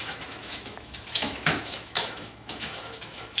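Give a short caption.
A Siberian husky's claws clicking and skittering on a hardwood floor as it darts and pounces after a laser dot.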